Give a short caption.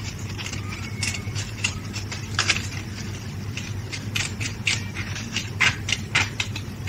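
Small red-handled scissors snipping through thick drawing paper, a long run of short, irregular snips as the blades work around a curved outline.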